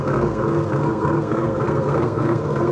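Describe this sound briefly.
Arctic Cat snowmobile's two-stroke engine, warm and running on a stand, revved up and down again and again as the throttle is worked to load the engine and check that the clutches shift.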